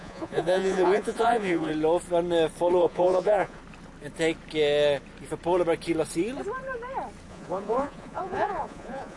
On a sailing trip towards the old abandonned mining town, Grumant, polar foxes cross the landscape.
Longyearbyen, Svalbard and Jan Mayen, 10 September 2011, 15:30